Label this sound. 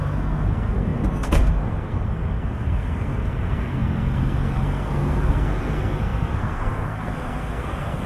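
traffic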